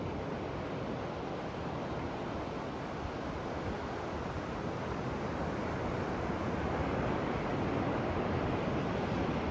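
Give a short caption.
Ocean waves breaking and washing up on the beach.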